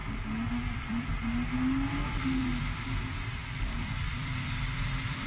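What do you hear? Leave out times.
BMW E30's engine revving up and down again and again while being driven hard on a snowy road, over a steady low rumble.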